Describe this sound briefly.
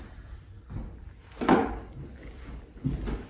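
Slow, irregular footsteps and small knocks.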